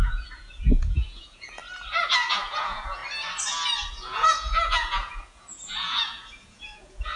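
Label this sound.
goose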